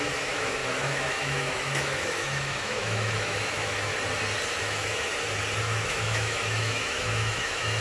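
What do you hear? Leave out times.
Electric hair clippers running with a steady whirr during a buzzcut.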